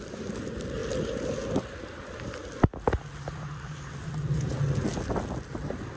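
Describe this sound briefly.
Snowstorm wind gusting and buffeting the microphone.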